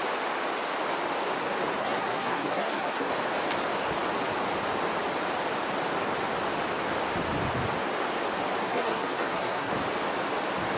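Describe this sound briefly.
Steady rushing of flowing water, an even hiss-like roar that holds at one level throughout.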